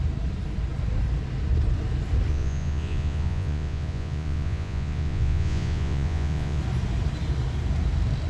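Steady low rumble of a car's engine and running noise, heard from inside the car as it idles and creeps forward slowly in a queue.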